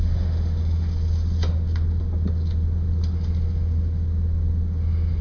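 Steady low room hum, with a few faint light clicks from about a second in as the moleskin is handled on the foot.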